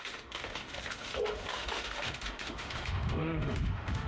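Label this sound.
plastic packaging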